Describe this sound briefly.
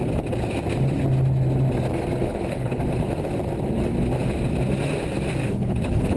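Car engine heard from inside the cabin, driven hard along a stage road, the revs climbing and dropping repeatedly through gear changes and corners.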